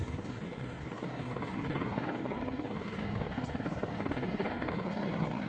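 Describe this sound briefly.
Firefighting helicopter flying overhead.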